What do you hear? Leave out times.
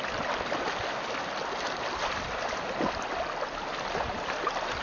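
Steady rush of river water flowing along a cobble bank.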